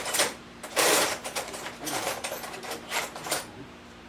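Metal parts and hand tools being handled: a run of irregular clicks, clacks and rattles, the loudest a scraping rattle about a second in.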